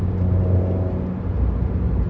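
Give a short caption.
Car engine heard from inside the cabin, accelerating hard through the gears.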